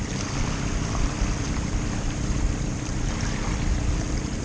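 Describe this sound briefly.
Wind buffeting the microphone in an uneven low rumble, over the faint wash of small waves lapping at a rocky shore.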